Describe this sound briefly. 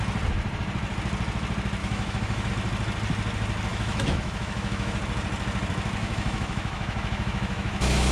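Woodland Mills portable bandsaw mill's gas engine running steadily.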